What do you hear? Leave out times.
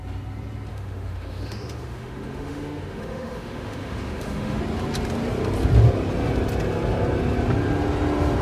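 Off-road 4x4's engine heard from inside the cabin while wading through shallow floodwater, with water splashing against the body and windshield.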